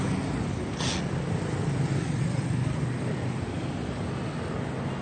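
Road traffic: vehicle engines running close by in a steady low hum, with a brief hiss about a second in.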